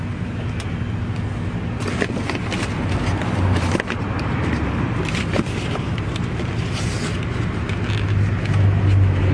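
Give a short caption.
Thin wires and plastic door trim being handled inside a stripped car door, giving scattered clicks and rustles over a steady low hum.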